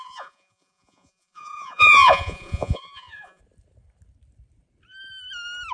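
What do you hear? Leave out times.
Cow-elk mews.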